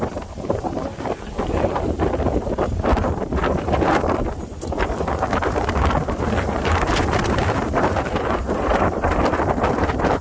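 Strong monsoon storm wind blowing hard across a phone's microphone, a loud low buffeting rumble that rises and falls with the gusts.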